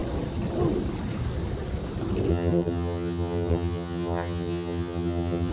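Steady high-pitched insect trilling, with faint, irregular low sounds beneath it.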